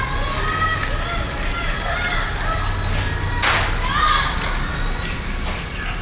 Qingnian Park, Wanhua Dist., Taipei City - walking in the Park
in the Park, Primary school students are practicing softball, traffic sound